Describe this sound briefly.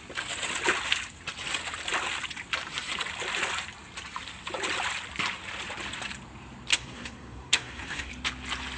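A hoe chopping and dragging through wet mud and shallow puddle water, with irregular strikes of the blade and sloshing and splashing, as a drainage channel is dug to let standing water run off.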